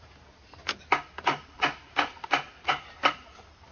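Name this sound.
wood striking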